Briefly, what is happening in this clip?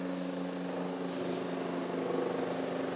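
Essex Silverline drum floor sander running with a steady electric-motor hum.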